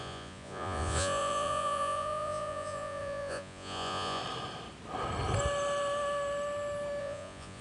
Sound effects > Human sounds and actions
A sick person can not breathe.